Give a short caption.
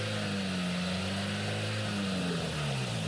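Toyota MR2 (AW11) four-cylinder engine being revved.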